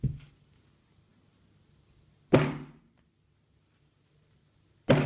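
Hammer blows knocking copper handle scales onto a Victorinox Climber pocket knife. A dull thump comes just after the start, then two loud, sharp strikes about two and a half seconds apart, each ringing out briefly.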